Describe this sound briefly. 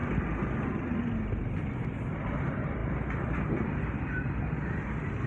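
Steady engine and road noise from a moving motor vehicle.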